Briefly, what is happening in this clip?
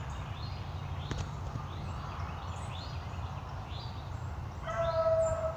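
Beagles baying faintly as they run a rabbit's scent trail.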